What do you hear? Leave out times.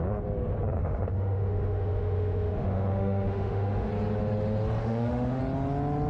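BMW M3's twin-turbo straight-six at full throttle through the gears, heard from inside the cabin: its pitch climbs steadily in each gear and drops at each upshift, over two separate pulls with several shifts each.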